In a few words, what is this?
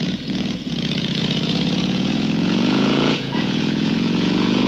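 motorcycle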